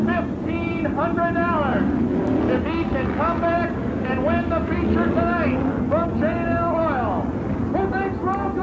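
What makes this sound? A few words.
race car engine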